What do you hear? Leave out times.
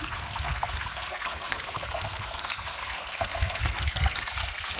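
Shallow rocky creek running over stones: a steady rush and trickle of water.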